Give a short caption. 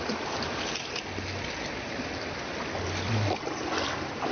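Shallow river rushing steadily over a rocky bed.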